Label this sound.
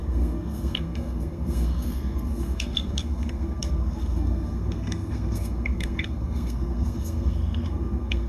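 regulator parts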